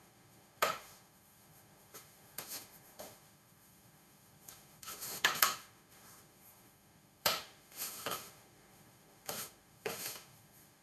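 A metal spoon scraping and clinking against the side of a metal pot while stirring thick saleeg (rice porridge). The strokes come irregularly, every second or so, and the loudest is about five and a half seconds in.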